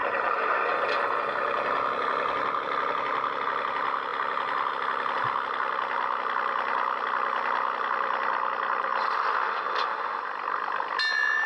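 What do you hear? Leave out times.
On30 scale model Galloping Goose railcar's sound system playing a steady running-engine sound.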